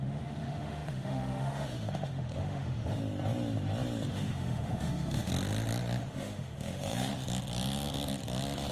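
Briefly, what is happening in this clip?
Yamaha Raptor 700 and Suzuki LTZ 400 sport quads' single-cylinder four-stroke engines running and revving. The pitch rises and falls again and again as the throttle is opened and let off.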